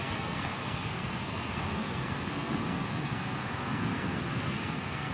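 Steady road traffic noise: an even hum with no distinct events.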